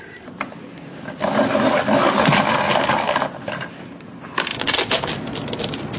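Ice cubes rattling and clinking inside a plastic tumbler of iced coffee, with about two seconds of steady rattling and then a short flurry of sharp clicks near the end.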